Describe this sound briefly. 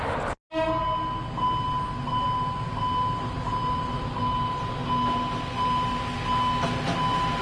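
Alishan Forest Railway diesel locomotive and its carriages passing over a street level crossing.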